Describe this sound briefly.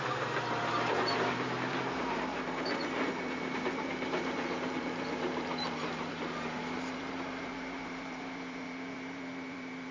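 Heavy diesel earth-moving machinery, a tracked excavator and a bulldozer, running steadily, the engine note dropping and rising in steps as the machines take load.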